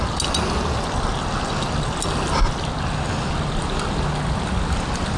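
Steady outdoor noise like trickling water, with a few small clicks and a sharper knock about two and a half seconds in from pliers working a deep-set hook out of a sunfish's throat.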